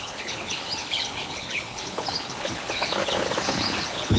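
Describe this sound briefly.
Small birds chirping and calling over a steady background hiss, with a few sharp clicks now and then.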